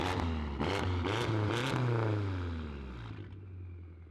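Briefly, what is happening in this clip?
Tuned 800 hp BMW M5 F90's twin-turbo V8, straight-piped through Supersprint downpipes and a Remus exhaust, revved hard in quick blips while standing, with loud crackles on the lift-offs. It comes in two sets.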